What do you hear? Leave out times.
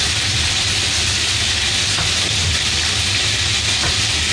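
Coated chicken pieces shallow-frying in hot oil in a frying pan: a steady sizzle with scattered sharp pops and crackles, coming in clusters now and then.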